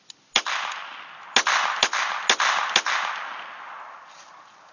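Five shots from a North American Arms mini revolver in .22 Long Rifle. One shot comes first, then after about a second four more follow about half a second apart, each with an echo that trails off.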